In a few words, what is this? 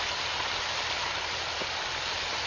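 frying meat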